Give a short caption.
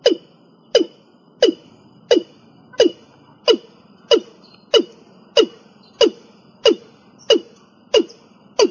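Male watercock (Gallicrex cinerea) calling.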